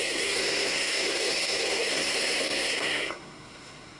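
A long drag of about three seconds on a sub-ohm vape. Air is drawn through the tank's Eleaf EC coil head as it fires, making a steady hiss that cuts off sharply when the inhale ends.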